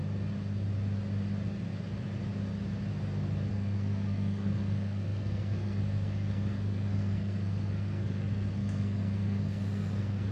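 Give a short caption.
Steady electrical hum with an even hiss underneath, as of a bathroom ventilation fan running.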